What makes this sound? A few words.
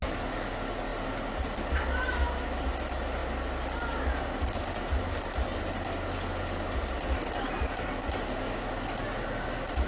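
typing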